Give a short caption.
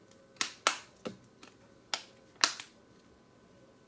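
Sharp plastic clicks and taps from an LG V10 smartphone being handled, its removable battery fitted and back cover pressed into place.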